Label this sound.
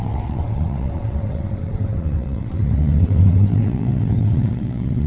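vehicle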